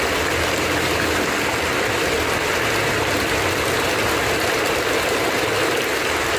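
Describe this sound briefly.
Heavy rain falling steadily, with runoff pouring off a roof edge in streams.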